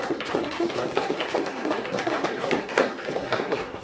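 Audience applauding: many hands clapping densely and steadily.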